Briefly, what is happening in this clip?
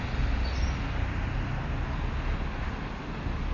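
A car going by on the street.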